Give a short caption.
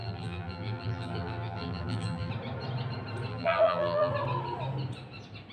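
Small birds chirping in short, repeated high notes.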